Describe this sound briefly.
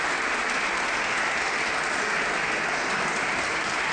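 Audience applauding, dense and steady.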